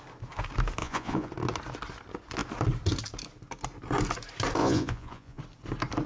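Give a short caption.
Plastic wrapping crinkling and cardboard rustling and scraping as a sealed trading-card box is unwrapped and opened and its packs are handled, in many short irregular crackles.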